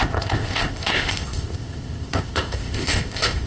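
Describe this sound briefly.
A small screwdriver working the heatsink retaining screws out of a laptop motherboard: irregular light metal clicks and ticks from the bit and screws, with a few sharper clicks among them.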